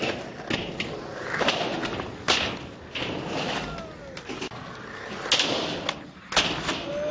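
Skateboards rolling on concrete, with several sharp clacks of boards popping and landing.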